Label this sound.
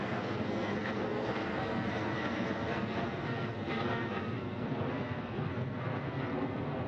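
jet airliner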